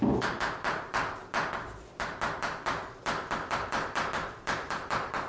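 A rapid, uneven run of sharp taps, about three or four a second, from writing strokes on a board.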